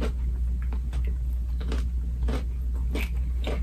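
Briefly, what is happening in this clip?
Mouth biting into and chewing a KFC spicy crispy fried chicken sandwich: a scattered, irregular run of sharp crunches and wet mouth clicks over a steady low hum.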